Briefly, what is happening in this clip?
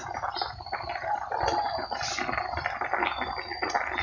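Pot of banana-blossom curry bubbling steadily at a simmer, a soft continuous gurgle.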